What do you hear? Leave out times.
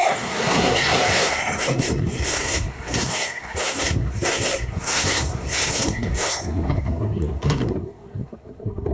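NJ Transit train approaching and passing at speed.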